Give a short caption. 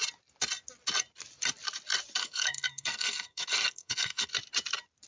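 Gloved hands scraping and digging into a bank of clay and gravel, with crumbling soil and small stones falling.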